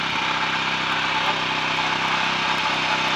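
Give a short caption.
Small petrol engine on a wheeled trolley running steadily, driving a motorcycle's front wheel at high speed to lap the high spot out of its drum brake with fine grinding paste on the shoes.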